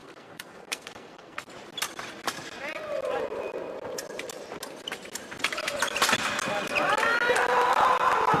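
Sharp taps and clicks of fencing footwork and blade contact on the epee piste, then voices shouting and cheering over the last few seconds, the loudest part.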